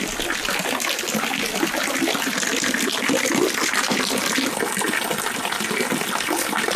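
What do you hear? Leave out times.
Pond water splashing and sloshing as a drag seine net is hauled through it, with many small irregular splashes.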